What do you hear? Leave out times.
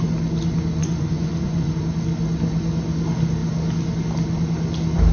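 Baby macaque nibbling and chewing a snack held in her hands: small, scattered wet clicks and smacks.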